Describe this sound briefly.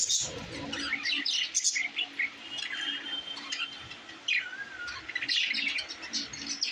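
A group of budgerigars chattering continuously: a dense, unbroken mix of warbling, chirps and short squawks.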